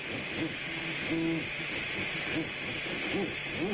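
Anet A8 3D printer's stepper motors singing in short rising-and-falling whines as the print head moves back and forth laying down a layer, with one held tone partway through. Underneath runs the steady hiss of the printer's cooling fan.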